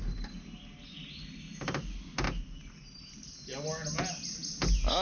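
Birds chirping faintly over quiet open-air background, with two sharp knocks about two seconds in. Near the end comes a man's drawn-out voice, the loudest sound.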